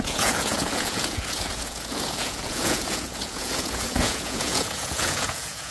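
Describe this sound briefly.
Fan palm leaves rustling and crinkling as they are lifted, shuffled and gathered into bundles by hand, with a few sharper, louder crackles.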